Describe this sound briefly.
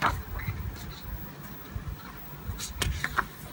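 Paper pages of a large paperback book being turned and handled.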